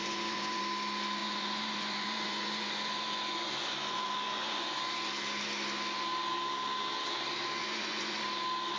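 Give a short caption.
Hoover Commercial upright vacuum cleaner running steadily as it is pushed over carpet sprinkled with cat litter, a steady whine above the motor's rush of air.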